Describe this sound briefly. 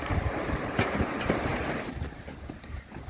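Wind buffeting the microphone: an uneven, gusty rumble and rush that swells and dips.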